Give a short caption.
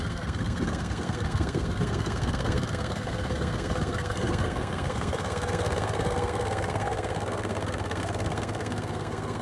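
Single-cylinder diesel engine of a two-wheel walking tractor running steadily under load as it hauls a trailer of rice sacks through mud.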